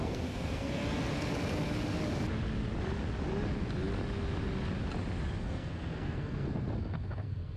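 Arctic Cat snowmobile engine running at trail speed, with heavy wind noise buffeting the helmet-mounted microphone. The wind hiss falls away near the end.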